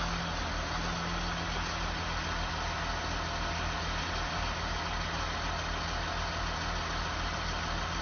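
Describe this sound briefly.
Truck engine heard from inside the cab, idling with a steady low hum.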